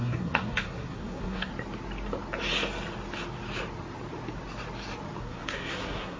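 A person chewing a mouthful of budae jjigae (Korean army base stew) close to the microphone: soft wet mouth clicks and smacks, with a few brief breathy sounds spaced a few seconds apart.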